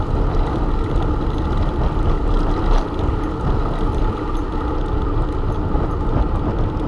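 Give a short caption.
Steady rumble of wind buffeting and tyre noise on a camera microphone mounted on a moving bicycle, loud and unbroken.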